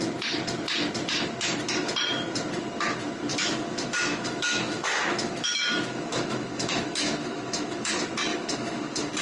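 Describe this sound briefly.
Forge burner running steadily.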